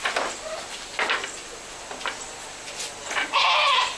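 Goat bleating: a short faint bleat near the start and a louder hoarse bleat about three and a half seconds in, with a couple of faint short knocks about a second in.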